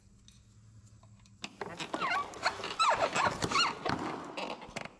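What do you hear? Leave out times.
Hand tools clicking and clanking on a rounded-off drain plug under a truck.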